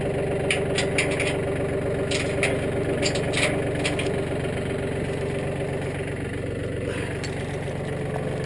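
Tractor engine idling steadily, with metal chain links clinking and rattling in several short bursts in the first half as a chain is handled and hooked to the loader bucket.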